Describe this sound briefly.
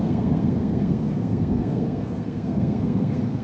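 Thunder rumbling after a storm.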